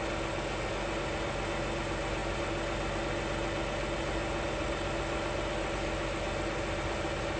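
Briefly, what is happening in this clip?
2005 Chrysler 300's engine idling steadily, an even hum with no clicks or changes.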